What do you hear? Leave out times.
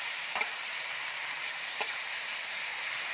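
Pork belly sizzling steadily in hot oil in a steel wok, with a metal spatula clinking and scraping against the pan.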